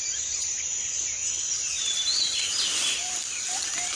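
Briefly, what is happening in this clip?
Tropical forest ambience.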